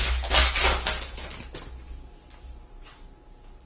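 Foil card-pack wrapper crinkling as it is torn open: a burst of rustling in the first second or so that fades away, followed by a few faint rustles of the cards being handled.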